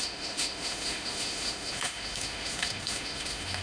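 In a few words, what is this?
hands on sand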